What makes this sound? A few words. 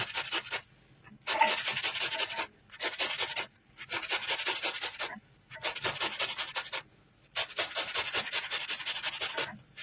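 grater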